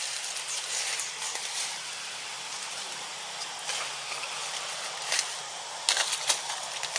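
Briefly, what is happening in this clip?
Steady high hiss of outdoor ambience.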